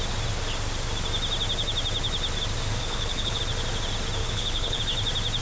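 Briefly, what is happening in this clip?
A cricket trilling: a faint, fast-pulsed high trill that runs on almost continuously, with a few brief breaks.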